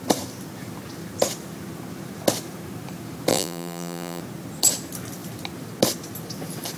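Green sheen obsidian being flintknapped by percussion with a copper bopper: six sharp, glassy clinks about a second apart, each a strike detaching a flake, the loudest about four and a half seconds in.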